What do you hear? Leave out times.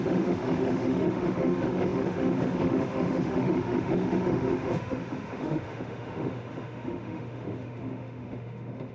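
LeBlond metal lathe running with a steel bushing spinning in its chuck while a light cleanup pass is taken.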